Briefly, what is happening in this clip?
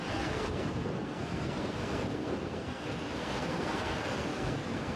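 Ocean surf breaking and washing up the beach as a steady rushing noise, with wind buffeting the microphone.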